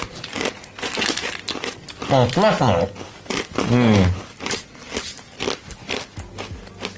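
Wasabi peas being crunched and chewed: a quick, irregular string of crisp cracks, with a short voiced 'mm' partway through.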